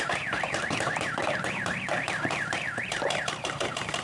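Paintball markers firing in rapid volleys, about five or six sharp pops a second. Over the first three seconds a high warbling tone rises and falls over and over behind them.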